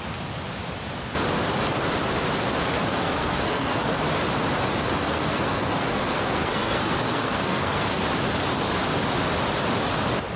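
Mountain stream rushing steadily, a dense even hiss of water that cuts in sharply about one and a half seconds in and stops just as abruptly near the end.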